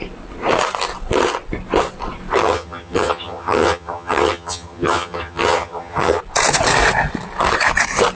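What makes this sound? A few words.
ice chewing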